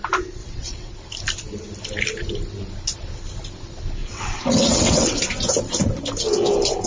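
Water draining and dripping as soaked ragi vermicelli is strained, with a louder gush of pouring water about four and a half seconds in.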